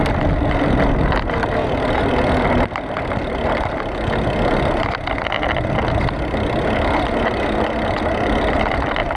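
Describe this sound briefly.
Bicycle riding noise picked up by a handlebar-mounted action camera: a steady rumble of tyres rolling over tarmac and block paving, with frequent small rattles and knocks from the bike and camera mount.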